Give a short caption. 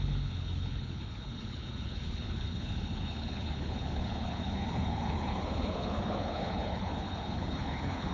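Steady low drone of an airliner's engines heard inside the cabin during the climb after takeoff.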